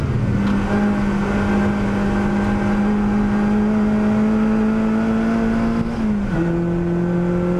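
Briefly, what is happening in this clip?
Lotus Elise Cup R S3's engine under hard acceleration, heard from inside the cabin. Its pitch climbs slowly through long pulls and drops sharply at each gear change.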